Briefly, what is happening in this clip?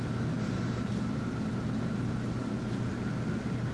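Steady low hum and rush of air from a ventilation fan, with a faint steady whine above it and a few faint ticks.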